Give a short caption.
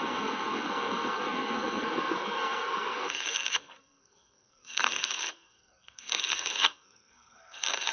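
Steady hiss and whir from a DC inverter arc welder's cooling fan.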